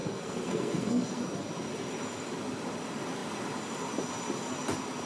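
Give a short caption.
Matterhorn Gotthard Bahn metre-gauge passenger train rolling slowly into a station, heard from a carriage window.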